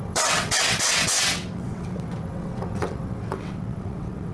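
Four short scraping hisses in quick succession, then two light metal ticks as the machined steel vise jaw is handled, over the steady low hum of the milling machine.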